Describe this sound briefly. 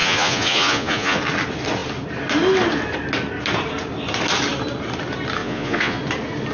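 Tissue paper rustling and crinkling in irregular bursts as a toddler pulls it out of a gift box and handles it.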